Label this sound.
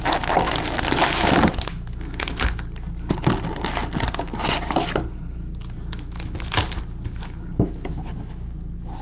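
plastic wrapper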